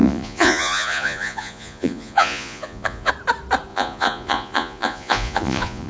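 A person laughing hard: a loud outburst about half a second in, then a run of short, rhythmic ha-ha sounds, about four a second, that stops near the end.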